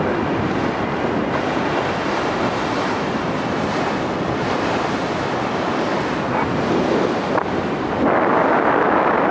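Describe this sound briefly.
Steady rush of wind and sea surf, with wind buffeting the microphone.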